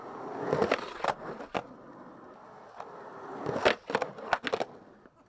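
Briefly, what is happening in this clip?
Skateboard wheels rolling on rough asphalt, broken by three clusters of sharp clacks as the board's tail pops and the board slaps back down on landing.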